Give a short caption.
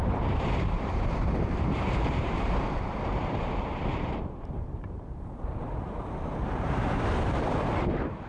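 Wind rushing and buffeting over an action camera's microphone in paraglider flight.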